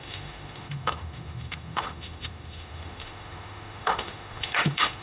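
Scattered light clicks and taps of hands peeling and trimming garlic cloves with a small kitchen knife on a countertop, a few sharper taps near the end. A faint steady low hum sits underneath.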